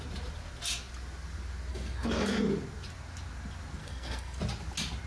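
Small clicks and handling noises from a car carburetor's metal parts as its float and float pin are fitted by hand: two sharp clicks, about half a second in and near the end, and a brief scraping rustle midway, over a steady low hum.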